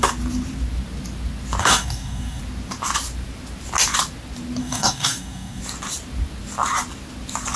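Trading cards being flipped through by hand: a string of soft card slides and snaps, about one a second, the sharpest about two seconds in.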